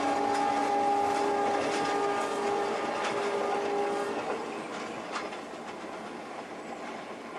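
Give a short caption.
A diesel passenger train approaches and passes close by, its rumble and the clatter of wheels over rail joints building to a loud run.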